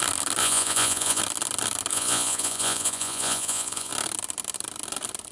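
A spinning prize wheel built from a caster wheel on a metal bracket: its bearing whirs and rattles with a fast run of clicks. The sound fades as the wheel slows down and coasts to a stop.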